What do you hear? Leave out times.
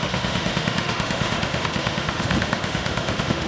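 Antique John Deere two-cylinder tractor engine running steadily with an even pulsing beat as the tractor drives slowly past.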